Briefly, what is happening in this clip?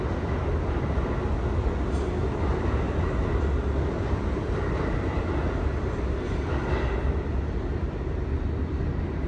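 New York City subway train running along the platform.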